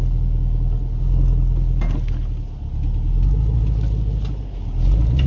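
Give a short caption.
L494 Range Rover Sport engine running at low speed as the SUV crawls through a ditch, a deep, steady rumble.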